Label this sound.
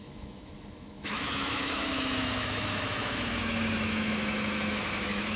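cordless drill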